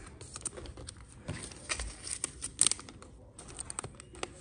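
Foil trading-card pack wrappers crinkling and cards being handled: a run of small irregular rustles and clicks, sharpest near the middle.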